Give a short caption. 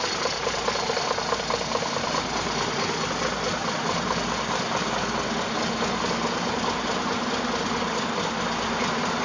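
Diesel engine of a 2004 MAN Lion's Coach R07 coach idling steadily, just started and running smoothly.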